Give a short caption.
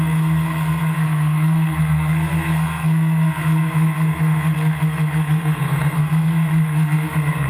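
Quadcopter's electric motors and propellers running in flight, a loud steady whine of several tones over rushing air noise.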